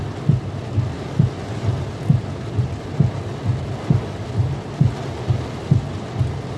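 Windscreen wipers running fast in heavy rain, heard from inside the car: a soft low thump about once a second as the blades sweep. Under it is a steady noise of rain on the car and a low rumble of engine and road.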